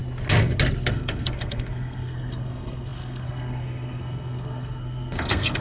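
A drink can clacks against a vending machine's pickup slot about half a second in, followed by a few light clicks. A steady low hum runs underneath, and from about five seconds in a plastic bottle rattles and knocks as it is handled in the slot.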